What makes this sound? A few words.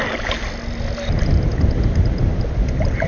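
wind and water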